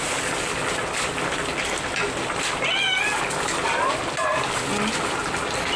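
A metal ladle stirring a large pot of simmering curry, with scattered clicks and knocks against the pot. Two short mewing animal calls come through, around two and a half and five and a half seconds in.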